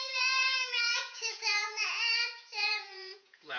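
A young girl singing in a high, thin voice, holding long notes and sliding between pitches for about three and a half seconds. An adult says "Louder" near the end.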